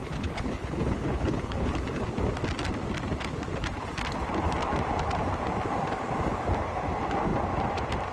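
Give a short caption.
Passenger train running along the track, heard from an open coach window: a steady rumble of wheels on rails with wind buffeting the microphone and scattered clicks from the track.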